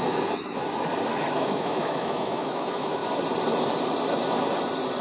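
Miniature turbine jet engine of a radio-controlled Mitsubishi F-2A model running on the ground: a steady jet rush with a thin high-pitched turbine whine over it.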